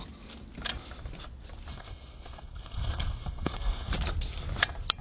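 Low rumble of wind and footsteps on a handheld camera's microphone while walking, getting louder about halfway through, with a sharp click about half a second in and two more near the end.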